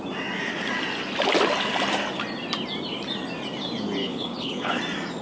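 A released carp splashing in shallow water as it kicks free, one rushing splash about one and a half seconds in. Small birds chirp in the background.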